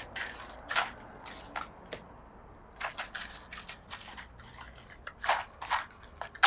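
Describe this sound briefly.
Matchbox being handled and opened and a match struck along its striker: a series of short, sharp scrapes and clicks.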